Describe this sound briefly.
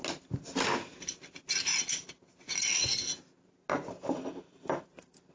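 Metal parts of a Glock pistol slide clicking and clinking as it is taken apart and the recoil spring assembly is lifted out, with two short scraping slides of metal on metal.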